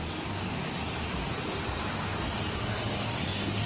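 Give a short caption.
Steady street traffic noise from passing cars and motorcycles.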